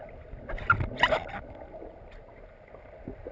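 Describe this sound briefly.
Muffled underwater sound of a snorkeler swimming: water gurgling and sloshing around the submerged camera.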